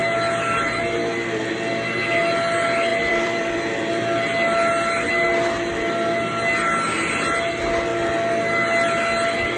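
Vacuum cleaner running over carpet: a steady motor whine over a rushing of air that swells and eases every second or two as the head is pushed back and forth.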